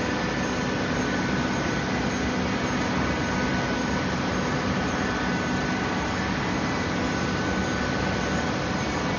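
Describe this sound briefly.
Hydraulic horizontal baling press running: a steady mechanical hum with several fixed tones over an even hiss, unchanging throughout.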